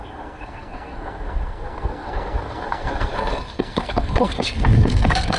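Longboard wheels rolling on asphalt with a rumbling rush that grows louder. About three and a half seconds in, a quick run of sharp slaps and clatters follows as the rider comes off the board and runs it out on foot, with a short shout among them.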